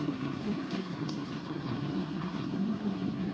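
Steady rushing water, with a steady low hum underneath.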